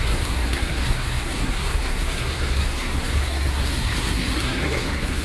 Toucheng Township, Yilan County - Rainy Day
Rainy Day, Sitting in the square in front of the temple, The traffic soundst, Binaural recordings, Zoom H4n+ Soundman OKM II
Toucheng Township, Yilan County, Taiwan, 7 November, ~14:00